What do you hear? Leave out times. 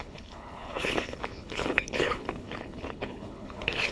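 Close-miked eating: chewing noodles and snow fungus with wet mouth clicks and soft crunches.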